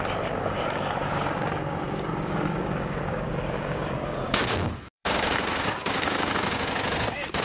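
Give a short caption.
Sustained automatic small-arms fire in a firefight, loud and dense, in several stretches broken off by abrupt cuts.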